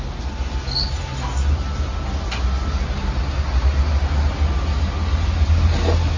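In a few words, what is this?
traffic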